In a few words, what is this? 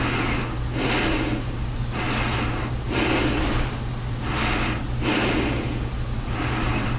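breathing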